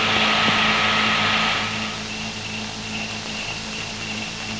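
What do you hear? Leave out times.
Steady mains hum and hiss from an old film soundtrack.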